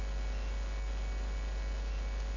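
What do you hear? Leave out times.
Steady low electrical mains hum with faint hiss, carried by the recording.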